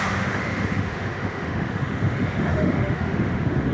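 Steady low road and engine rumble of a moving vehicle in traffic. Another car passes close by right at the start, a brief rush that fades within about half a second.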